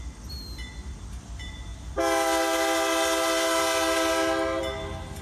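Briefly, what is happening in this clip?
Lead locomotive's Nathan K3LA five-chime air horn sounding a chord in two long blasts.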